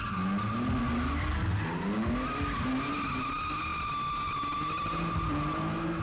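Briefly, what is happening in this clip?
Car engine revving up and down over and over while the tyres squeal without a break as it spins donuts in tyre smoke.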